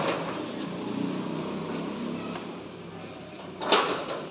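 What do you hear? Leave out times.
Steel rolling shutter of a shop being handled at its base.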